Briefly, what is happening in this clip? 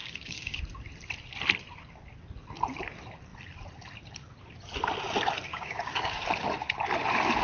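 Shallow water splashing and sloshing around wading legs and a wooden boat being pushed along.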